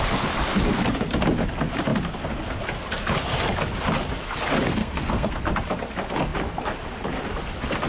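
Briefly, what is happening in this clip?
Wind buffeting the microphone over water rushing and splashing along the hulls of an A-Class sailing catamaran.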